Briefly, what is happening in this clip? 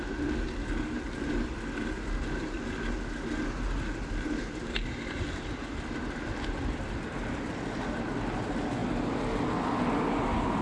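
Steady rush of wind and tyre noise from a bicycle rolling along an asphalt path, with motor traffic running alongside.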